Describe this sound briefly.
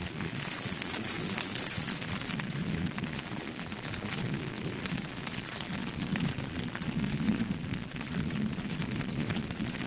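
Steady rain falling, with low rolling thunder rumbling underneath.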